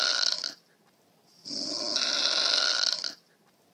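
Snoring: long rasping snores repeating evenly, each about a second and a half, with a second's pause between them.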